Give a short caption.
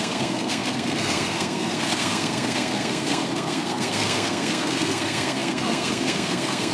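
Heavy rain beating on a moving vehicle's roof and windshield, mixed with the steady hiss of tyres on a flooded road, heard from inside the cab.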